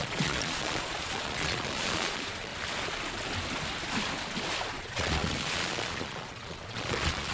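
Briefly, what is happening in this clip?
Water rushing and splashing along the hull of a moving boat, with wind buffeting the microphone in gusts.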